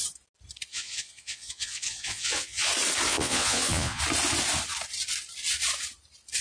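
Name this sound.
leaves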